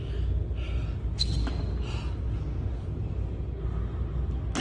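A man breathing hard through a burpee, with a few short knocks of hands and feet meeting the floor; the loudest is a sharp impact just before the end. A steady low rumble runs underneath.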